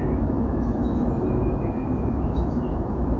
Soundscapes > Nature
AMBForst-Samsung Galaxy Smartphone, MCU Suburban, Birdsong, Distant Weedwhacker in Middle Nicholas Judy TDC
A suburban forest birdsong with distant weedwhacker in the middle of a soundtrack.
distant, nature, forest, weedwhacker, Phone-recording, suburban, birdsong, ambience, field-recording